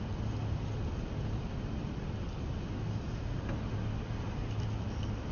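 Steady outdoor background noise with a low rumble and a few faint ticks.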